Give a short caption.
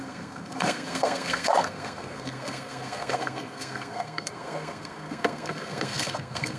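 A barbel flapping in a landing net inside a weigh sling, with water splashing and the net and bag being handled.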